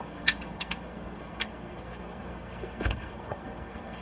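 A wrench working loose an oil pan drain plug: a handful of sharp, irregular metallic clicks and clinks, with a small cluster about three seconds in.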